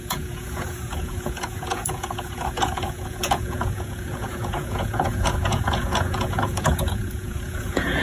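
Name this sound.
screwdriver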